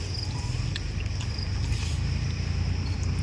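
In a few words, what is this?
microphone rumble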